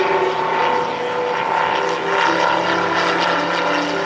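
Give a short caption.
Large RC scale model Boeing Stearman biplane's engine and propeller droning in flight, the note shifting in pitch a little as the plane manoeuvres and pulls up into a climb.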